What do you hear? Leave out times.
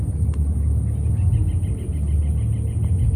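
Outdoor ambience: a steady low rumble on the microphone, with a constant high, finely pulsing buzz.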